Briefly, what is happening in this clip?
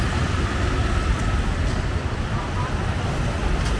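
Street traffic heard while riding through it.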